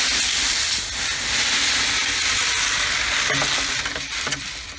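Dumor chicken feed crumble pouring out of a plastic bucket onto snow: a steady rushing hiss of falling pellets. It tapers off after about three seconds, and a few light knocks follow near the end.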